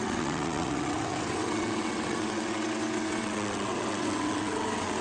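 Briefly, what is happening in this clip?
Engines of off-road 4x4 trucks running, their pitch drifting slowly up and down.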